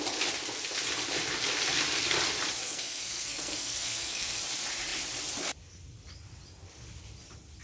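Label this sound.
water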